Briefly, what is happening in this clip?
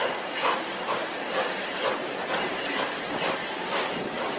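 Steam locomotive working hard as it pulls a train of coaches away, its exhaust beats sounding over a steady hiss of steam.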